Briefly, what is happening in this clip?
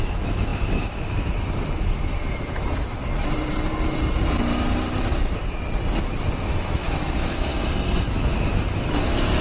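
Royal Enfield Interceptor 650's 648 cc parallel-twin engine through its stock exhaust, running under way and pulling hard, its pitch rising and falling several times as the rider accelerates and eases off.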